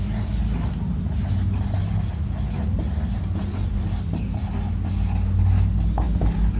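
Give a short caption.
Whiteboard marker writing on a whiteboard, the tip rubbing across the board in short strokes as a word is written out.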